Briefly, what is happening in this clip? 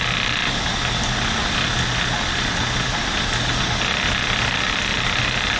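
Lendrum spinning wheel running fast with its small high-speed flyer, a steady whir with a low hum while fine yarn is spun.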